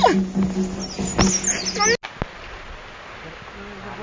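A small child's high squeals and whines, broken off abruptly a little over halfway through, followed by quieter outdoor background with a few clicks.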